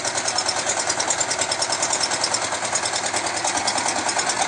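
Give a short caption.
Single-cylinder diesel engine of a concrete mixer running just after being hand-cranked into life.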